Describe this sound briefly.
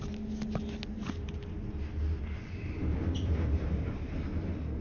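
Bombardier Flexity Outlook tram standing at a stop, humming steadily.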